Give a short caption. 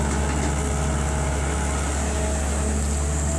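Sumitomo S265EA hydraulic excavator's diesel engine running steadily as the machine swings its upper body and arm around.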